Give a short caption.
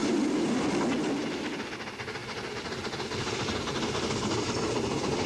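A metre-gauge steam tank locomotive and its coaches running past at speed, with the wheels clattering over the rail joints.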